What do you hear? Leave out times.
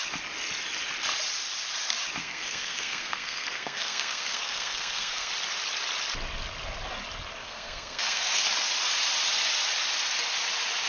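Meat and vegetables sizzling in a cast-iron cauldron of sauce over a fire.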